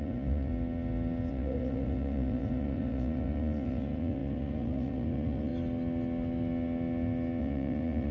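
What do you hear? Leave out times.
Airliner cabin noise during the climb after takeoff.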